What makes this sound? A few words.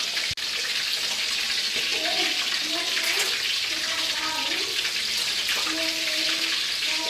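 hiss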